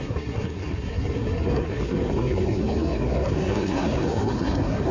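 Freight train of open-top gondola cars rolling past, steel wheels clattering on the rails over a steady low rumble.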